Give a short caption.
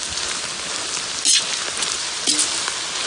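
Shredded cabbage, carrot and sliced capsicum sizzling steadily in a black wok while a metal spatula stirs them, with about a dozen sharp clinks and scrapes of the spatula against the pan.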